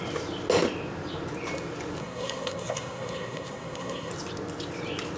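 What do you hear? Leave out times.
A wooden spoon stirs thick, chunky tomato sauce in a stainless steel saucepan, with soft scraping and swishing. A few sharp knocks come from the spoon hitting the pot.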